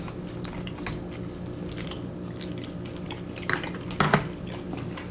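Close-miked chewing of sushi, soft wet clicks of mouths at work, over a steady low hum. Twice, about three and a half and about four and a half seconds in, a sharper clack as bamboo chopsticks are set down on the metal serving tray.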